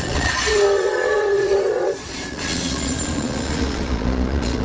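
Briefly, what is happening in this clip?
Amtrak GE P42DC diesel locomotives passing at close range.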